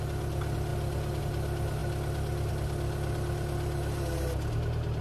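Waldon 6000 articulating loader's engine running at idle, warmed up, with a steady low note. About three-quarters of the way through a faint higher tone slowly drops and stops and the engine note shifts.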